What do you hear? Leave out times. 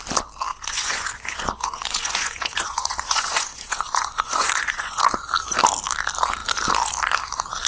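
Close-up crunching and chewing of ice, a dense run of sharp, crisp crackles.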